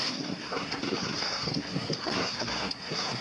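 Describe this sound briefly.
Wind buffeting the microphone over the swish of water along the hull of a small sailing dinghy under way, with a few faint clicks.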